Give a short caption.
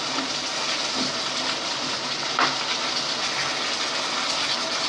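Chicken wings frying in a pan with a steady sizzle, with a few sharp clinks of a cooking utensil against the pan.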